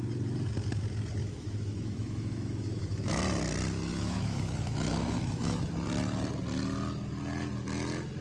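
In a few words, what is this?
motorcycle engine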